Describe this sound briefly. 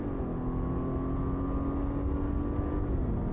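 A 2024 Honda Gold Wing's flat-six engine under hard acceleration from a standstill in sport mode. The engine note climbs through each gear and drops back at each upshift.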